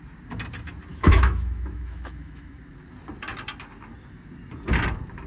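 Steel service-body compartment doors on a utility truck being shut: light paddle-latch clicks, and two doors slammed closed with a heavy metallic thud, one about one and a half seconds in and another near the end.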